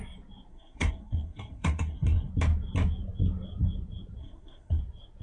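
Scattered sharp clicks and soft knocks from a computer mouse and desk being handled, irregular and fairly quiet. Under them runs a faint high-pitched ticking, about four to five a second.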